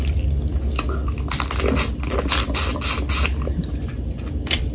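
Boiled crawfish being peeled by hand and eaten: a quick run of crisp shell cracks in the middle, one more crack near the end, with chewing.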